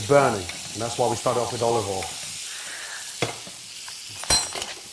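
Steaks frying in melted butter in a pan, sizzling steadily while a metal spoon bastes them. There are two sharp clinks of the spoon against the pan, about three and a half and four and a half seconds in; the second one rings briefly.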